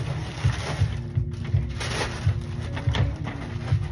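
Tissue paper crinkling and rustling as sneakers are unwrapped and lifted out of a cardboard shoebox, in irregular crackles with a louder rustle about halfway through, over a low steady hum.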